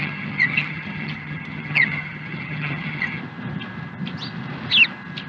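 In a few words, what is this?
osprey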